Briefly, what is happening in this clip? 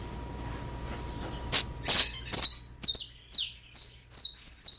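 Domestic canary singing.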